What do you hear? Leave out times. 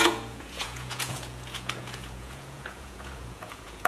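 Scattered clicks and knocks of hands and a small tool working plastic wiring connectors and parts on an engine during teardown.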